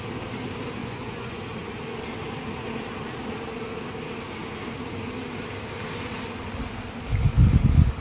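Honeybees buzzing around an emptied package box, a steady hum of many wings. About six and a half seconds in, a brief loud low rumble.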